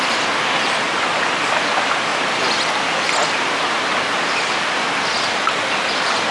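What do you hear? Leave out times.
Steady splashing and churning of water as a small boat is driven along a canal.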